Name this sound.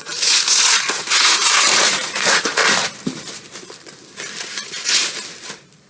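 wrapping paper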